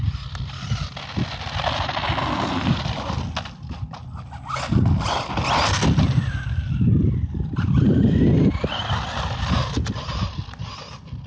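Electric RC monster truck with a 2700 kV brushless motor being driven hard on asphalt. The motor whine and tyre noise swell and fade with the throttle, with a rising whine near the end.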